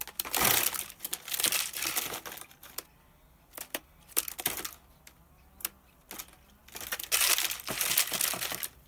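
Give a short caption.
Great tit flapping and scrabbling inside a closed plastic-bottle trap, its wings and feet striking the thin plastic in irregular crinkling bursts with short pauses between.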